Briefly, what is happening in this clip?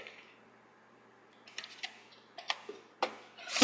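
A plastic VHS cassette being handled.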